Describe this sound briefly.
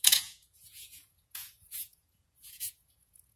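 Kitchen handling as mayonnaise is spooned into a plastic bowl of mustard and ground black pepper: scattered light clicks and scrapes.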